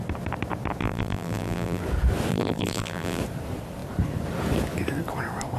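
A fingertip patting concealer onto the skin around the eye: a quick run of about ten soft taps in the first second and a half, then a louder rustle about two and a half seconds in.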